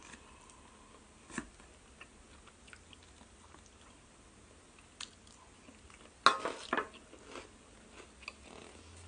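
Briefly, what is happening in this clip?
A person chewing and biting food, with soft crunches and scattered small clicks.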